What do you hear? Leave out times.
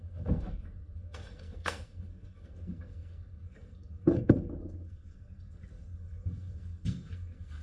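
Irregular knocks and clunks of boxing panels and fittings being handled and put back in a duct behind toilets, some loud, over a steady low hum.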